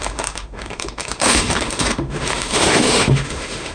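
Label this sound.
plastic bag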